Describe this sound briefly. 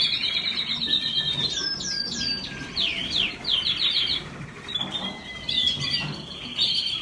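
Canaries singing: a continuous run of rapid trills and chirps.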